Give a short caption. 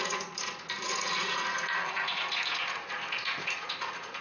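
Sector shaft of a Ford power steering gearbox being worked out of its cast-iron housing.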